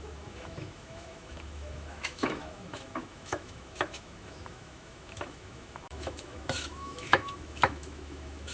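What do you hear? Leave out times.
Knife slicing vegetables on a wooden cutting board: irregular sharp taps as the blade hits the board.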